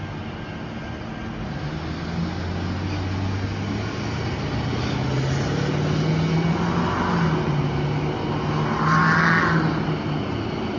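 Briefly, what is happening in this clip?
Diesel engines of approaching rail track-maintenance machines running and growing steadily louder.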